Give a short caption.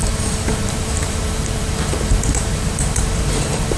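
A few scattered clicks of a computer keyboard.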